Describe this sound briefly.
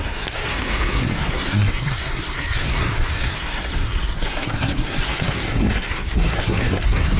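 Wind buffeting the microphone over a steady hiss of splashing water.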